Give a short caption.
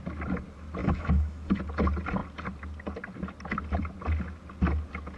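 Irregular knocks and thumps of people moving about and handling gear on a small boat's deck, carried into the deck-mounted camera, over a steady low rumble of the hull on the water.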